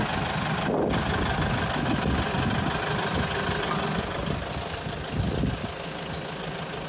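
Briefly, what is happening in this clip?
Toyota Hiace's 1KD-FTV 3.0-litre four-cylinder turbodiesel idling steadily, with a few brief thumps over it.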